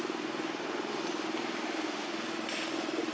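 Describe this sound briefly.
Steady motor hum over outdoor background noise.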